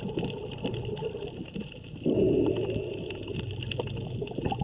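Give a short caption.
Muffled underwater sound picked up by a snorkeller's camera: churning, gurgling water with irregular bumps and knocks, and a steady high-pitched hum underneath.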